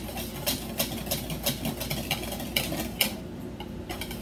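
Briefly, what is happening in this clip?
Wire whisk clicking quickly and irregularly against the sides of a mixing bowl as chocolate pudding mix is whisked into cold milk to dissolve the powder and work out the clumps.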